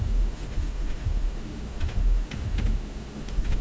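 Typing on a computer keyboard: a run of irregular keystroke clicks over a low background hum.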